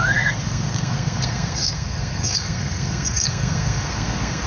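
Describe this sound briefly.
Short rising whistled chirps from an animal in the trees.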